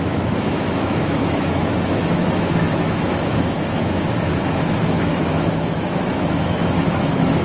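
Steady rushing hiss of bulk coal pouring down a loading chute onto the pile in a ship's cargo hold, with a faint low machine hum underneath.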